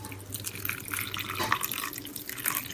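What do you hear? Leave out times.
A thin fish-sauce mixture poured from a pot onto mashed tuna in a glass bowl: faint, irregular splashing and dripping as the liquid lands.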